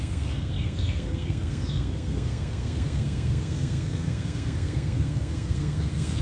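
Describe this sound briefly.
Steady low rumble of outdoor ambience.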